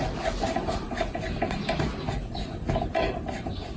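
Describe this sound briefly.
Small clicks and taps of hands and a small screwdriver working the green plug-in screw terminal blocks of a CNC controller.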